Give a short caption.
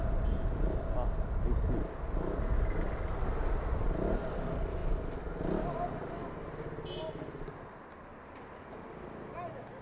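KTM Duke 200's single-cylinder engine running as the bike is ridden through traffic, its pitch rising and falling with the throttle under a heavy low rumble of wind on the helmet microphone.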